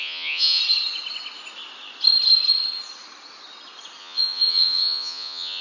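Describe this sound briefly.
Small birds chirping and trilling, many short overlapping calls.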